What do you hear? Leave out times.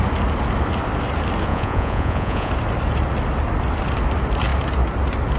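Steady outdoor city ambience: a continuous low rumble and hiss, with faint light ticks scattered through it.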